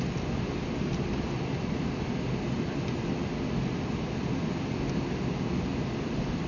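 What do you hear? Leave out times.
Airbus A321 cabin noise heard from a seat by the wing: the jet engines running steadily as a low, even rumble while the airliner taxis onto the runway.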